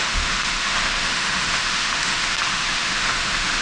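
Okra and salt fish frying in a pan, a steady sizzle, with a couple of faint clicks near the middle.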